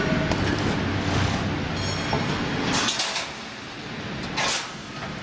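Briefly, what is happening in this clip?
Automatic heavy steel-mesh (reinforcing mesh) welding machine running.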